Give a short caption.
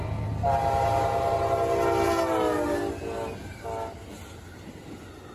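Freight diesel locomotive air horns sounding a series of short and long blasts of several tones at once.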